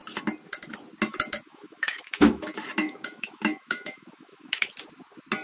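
Metal ladle scooping thick fig jam in a stainless steel pot, giving scattered light clinks and scrapes against the pot.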